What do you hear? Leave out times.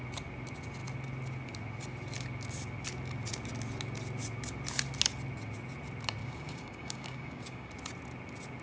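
Paper dollar bill being folded and creased by hand: scattered soft crackles and clicks of the stiff banknote paper.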